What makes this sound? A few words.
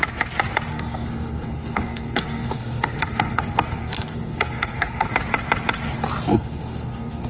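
screwdriver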